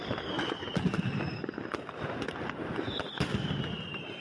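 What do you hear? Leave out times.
Fireworks going off all around: a continuous crackle of firecrackers and bursting rockets.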